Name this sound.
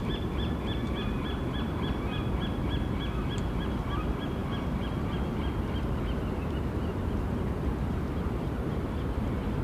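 bird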